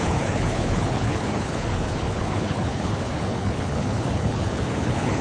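Water pouring over a concrete weir in a wide sheet and churning into white foam, a steady, even rush.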